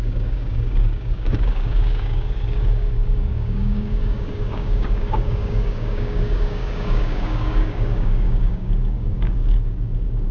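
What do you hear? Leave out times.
Steady low rumble of wind buffeting and tyre-on-pavement road noise, picked up by a camera riding on a moving bicycle. A few small clicks and rattles from the bike come through.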